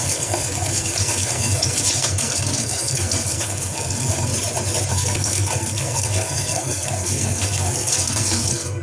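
Wire whisk beating quickly in a stainless steel bowl of liquid mixture: a fast, continuous metallic rattle and clatter of the wires against the bowl, which stops suddenly near the end. A steady low hum runs underneath.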